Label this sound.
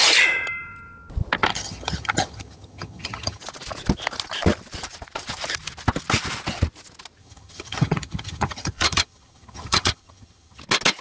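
nail gun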